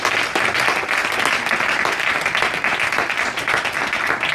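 A small audience applauding, many hands clapping steadily.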